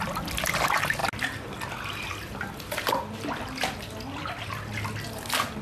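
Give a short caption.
Raw beef being washed by hand in a stainless steel bowl of water: water sloshing and splashing as the pieces are handled.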